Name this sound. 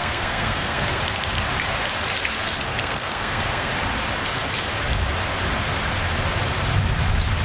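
rain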